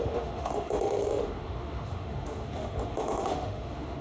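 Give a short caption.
A cat's small toy ball rolling and rattling across a wooden floor: two short bursts of rapid clicking.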